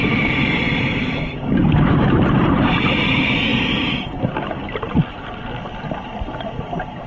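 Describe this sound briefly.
Scuba diver breathing through a regulator underwater.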